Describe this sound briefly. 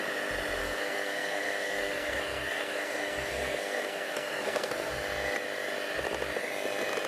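Electric mixer running steadily, its motor whining as it creams butter and sugar for a cake batter.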